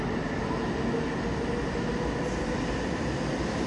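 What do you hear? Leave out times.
E2 series shinkansen pulling out of a station and gathering speed: its traction motors give a whine that climbs steadily in pitch as it accelerates, over the steady running noise of the cars passing along the platform.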